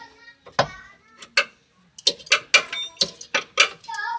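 Irregular sharp metal-on-metal knocks and clanks, about nine in all, from tools striking and working the lower control arm of a Hyundai Starex front suspension to free it.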